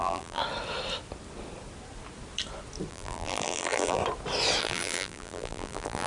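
Close-miked chewing and mouth sounds of a person eating rice and fish curry by hand. The sounds come in irregular bursts about halfway through and again near the end, with quieter stretches between.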